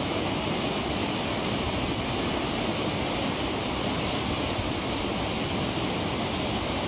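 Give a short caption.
Reservoir water spilling over a dam's stepped spillway in a steady, loud white-water rush: the overflow after several days of heavy rain.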